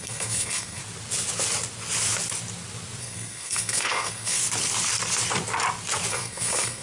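Papers rustling and scattered small clicks and knocks of handling at desks, with one sharp click about two seconds in.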